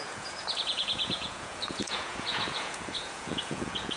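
Small dogs scuffling on loose gravel during play, their paws crunching and scraping in scattered short knocks. A bird gives a quick high trill about a second in.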